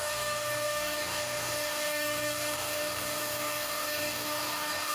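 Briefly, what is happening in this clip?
STEPCRAFT HF500 CNC spindle running at about 18,000 rpm, driving a 1/8-inch O-flute end mill through cast acrylic: a steady high whine with a hiss of cutting underneath. The cutting noise shifts a few times as the bit changes direction, and a low regular pulsing runs beneath it.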